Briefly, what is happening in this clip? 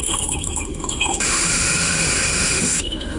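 Water dripping and small clinks, with two brief spells of hiss.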